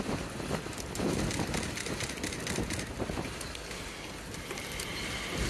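Gusty wind rushing over the microphone, with scattered light crackles.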